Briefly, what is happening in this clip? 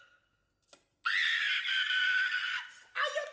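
A woman screams.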